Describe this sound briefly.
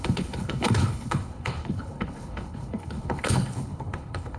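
Tools and small hardware being handled during light-fixture mounting: a dense, irregular run of clicks and rattles.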